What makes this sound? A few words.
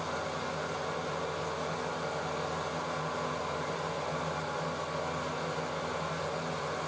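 milling machine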